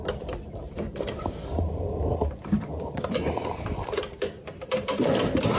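Scattered clicks and rattles from a rotary floor machine being handled on carpet, then the machine's motor starts near the end and runs with a steady hum and hiss.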